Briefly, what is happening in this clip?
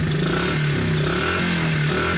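1970 Honda CT70 Trail 70's small single-cylinder four-stroke engine, running on its newly rebuilt top end and sounding good. It idles with an even beat.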